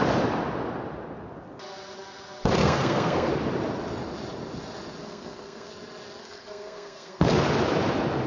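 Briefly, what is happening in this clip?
Ceremonial artillery gun salute.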